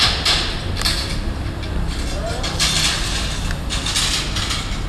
Athens. Fixing a balcony baffle - 05.05.2010
Kolonaki, May 2010